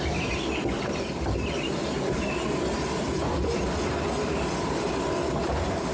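Amusement ride vehicle running along its track, with a steady mechanical rumble and clatter.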